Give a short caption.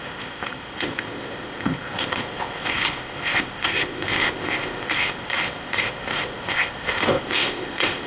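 Small metal tools and parts being handled: a transfer punch is taken out of the AK-47 stock adapter and the aluminium adapter is worked loose from the receiver, giving scattered light clicks and knocks.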